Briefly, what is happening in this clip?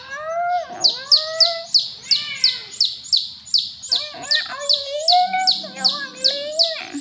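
Young chicks peeping.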